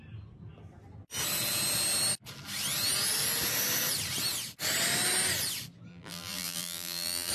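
A small electric drill with a twist bit drills holes into a hard plastic lamp housing along a glued crack. It runs in four bursts of one to two seconds each, and its whine rises as the motor spins up at the start of each burst.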